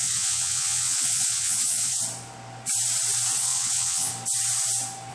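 Automotive paint spray gun hissing steadily as it sprays clear coat. The spray cuts off about two seconds in, starts again half a second later, and then comes in two more short passes before it stops shortly before the end.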